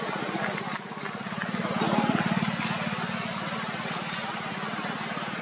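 A vehicle engine running steadily at idle, swelling louder for about a second around two seconds in.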